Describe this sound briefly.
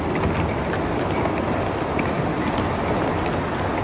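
Gauge 1 model freight wagons rolling past on the layout's track.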